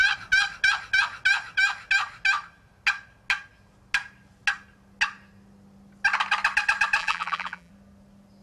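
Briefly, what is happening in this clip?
Wooden box turkey call of California pepperwood with a walnut lid and bottom, its lid scraped across the box in runs of yelps and a few single clucks.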